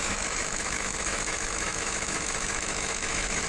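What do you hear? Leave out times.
Homemade electromagnetic oscillator engine with copper coils, driving a paper-winged robotic insect: a steady, fast mechanical rattle as the coils vibrate the frame and flap the wings.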